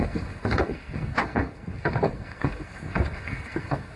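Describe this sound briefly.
Wind buffeting the camera's microphone.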